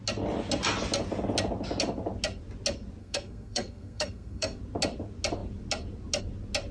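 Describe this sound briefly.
A one-day cuckoo clock's movement ticking faintly, with a steady, evenly spaced tick-tock from the pendulum.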